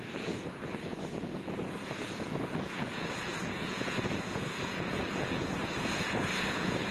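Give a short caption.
John Deere 6215R tractor's six-cylinder diesel engine running steadily under load while pulling a Kuhn reversible plough through the soil.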